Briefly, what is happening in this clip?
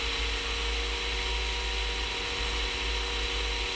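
Rans S-14 light aircraft's engine droning steadily in flight, with a strong low wind rumble on the microphone.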